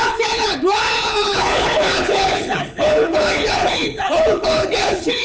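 A woman shouting and crying out in prayer, in a loud, high, strained voice, with only a few short breaks for breath.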